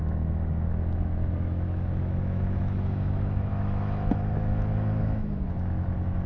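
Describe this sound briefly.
Yamaha R15 V3's single-cylinder engine running steadily under way, picked up by a front-mounted action camera's built-in microphone.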